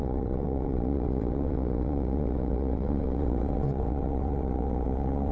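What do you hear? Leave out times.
A small engine on a bowfishing boat running steadily at constant speed, giving a loud, even hum.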